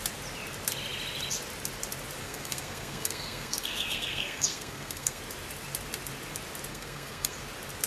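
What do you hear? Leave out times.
Wood campfire crackling.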